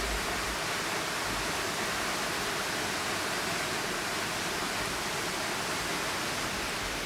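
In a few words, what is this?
flowing water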